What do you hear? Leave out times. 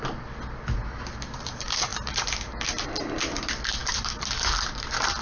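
Foil wrapper of an Upper Deck retail hockey card pack crinkling and tearing as it is opened by hand.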